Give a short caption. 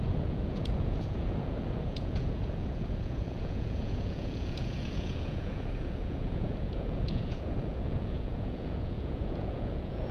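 Wind buffeting the microphone of a camera on a moving bicycle.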